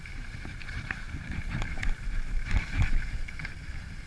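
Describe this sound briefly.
Skis sliding and scraping over piste snow, with wind rumbling on the body-worn camera's microphone.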